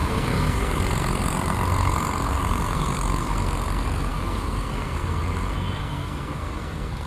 bangalor, karnataka, 24th main street
bangalore traffic noise on a sunday morning - all sorts of cars, busses, lorries, motorbikes and tricycles passing by - hooting every 20 min.
international city scapes - social ambiences and topographic field recordings